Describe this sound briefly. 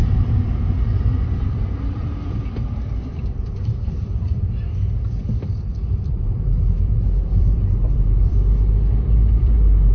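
Steady low road and engine rumble inside a moving car's cabin, with a faint hum that shifts in pitch as the car changes speed.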